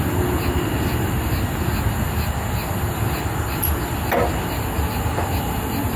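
Steady low rumble of a running fan, with one short sharp click or knock about four seconds in.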